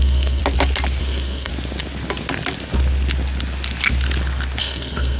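Wood campfire crackling, with sharp pops and snaps at uneven intervals; the loudest comes a little over half a second in.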